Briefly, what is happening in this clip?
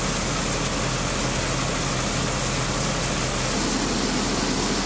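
Rice mill running steadily while it hulls the rice: a loud, continuous machine drone with a dense rush of noise over it.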